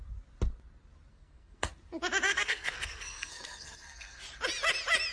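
Three sharp taps about a second apart. Then, from about two seconds in until near the end, high-pitched giggling laughter in repeated bursts.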